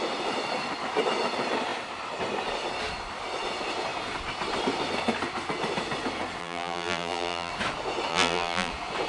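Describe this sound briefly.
JR Freight container train hauled by an EF210 electric locomotive passing close: loud clickety-clack of the wagons' wheels over the rail joints in an even rhythm, with a level-crossing warning bell ringing steadily.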